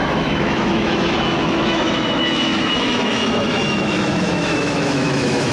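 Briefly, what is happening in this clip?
Boeing 757 jetliner climbing out overhead after takeoff, engines at climb power.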